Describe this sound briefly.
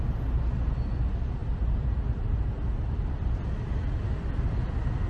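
Steady city road traffic from a busy intersection below: cars and motorbikes running, heard as a continuous low rumble.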